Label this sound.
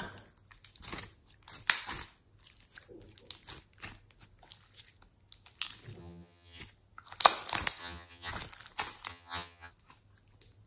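slime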